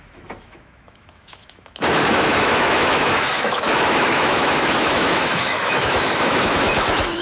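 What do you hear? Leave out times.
Several Thompson submachine guns firing long, continuous automatic bursts.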